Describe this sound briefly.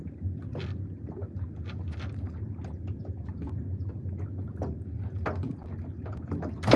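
A landed redfish flopping in a landing net on a boat deck, with the net and gear clattering.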